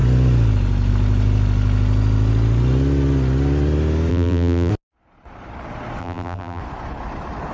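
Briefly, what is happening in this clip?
Motorcycle engine revving.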